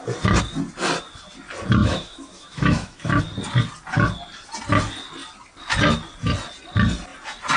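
An animal making short, separate calls, repeated irregularly about twice a second.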